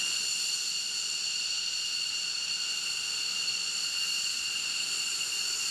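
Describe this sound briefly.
McDonnell Douglas F-15 Eagle's twin Pratt & Whitney F100 turbofans at taxi power: a steady high whine made of several tones.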